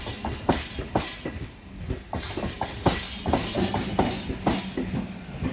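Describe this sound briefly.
MMTS electric suburban train passing close by, its wheels clattering rapidly over the rail joints, with a steady low hum underneath.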